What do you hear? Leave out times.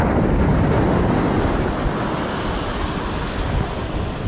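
Surf washing on the beach under steady wind buffeting the microphone.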